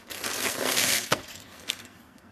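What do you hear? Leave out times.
Plastic packaging crinkling and rustling as a courier mailer bag and the clear plastic bag inside it are handled and opened.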